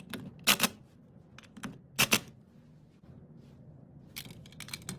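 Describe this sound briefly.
Metal parts and tools clinking and knocking on a Toyota HF2A transfer case as parts are fitted over its output shaft: a few light clinks.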